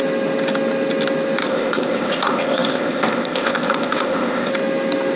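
Scattered small clicks and taps of a screwdriver and screws being handled against a plastic sprinkler controller housing, over a steady hum.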